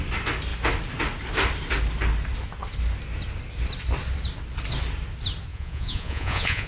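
A bird chirping over and over, short high chirps that each fall in pitch, about two a second from about two and a half seconds in. Under it, scattered short knocks and scuffles and a steady low rumble.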